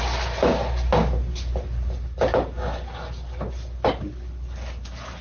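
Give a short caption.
Household items being handled off-camera: scattered knocks and clunks as things are moved and set down, with bursts of rustling in between. A steady low hum runs underneath.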